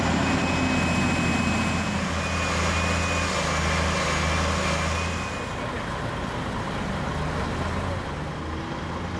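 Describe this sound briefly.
DAF truck tractor unit's diesel engine running at low speed.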